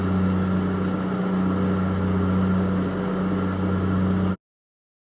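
Dive cruiser's engines running steadily at speed, a constant drone under a rushing hiss of wake water. It cuts off abruptly about a second before the end.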